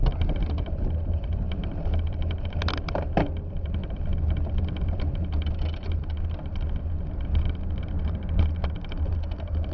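Bicycle riding over a snowy road, picked up by a handlebar-mounted camera: a steady low rumble from the ride, with scattered rattles and clicks and a brief burst of sharper rattling about two and a half seconds in.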